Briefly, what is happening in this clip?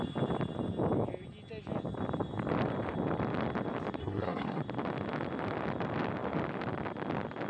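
Wind buffeting the microphone and tyre rumble on asphalt as an electric kick scooter with a front hub motor rides along at speed.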